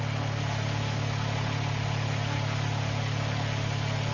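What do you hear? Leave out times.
Fixed-wing drone's propeller engine running steadily: a loud, even low hum with a strong hiss over it.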